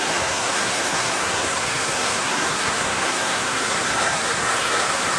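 A steady, even rushing hiss of outdoor ambience that cuts in abruptly just after the start. Faint high steady tones join it near the end.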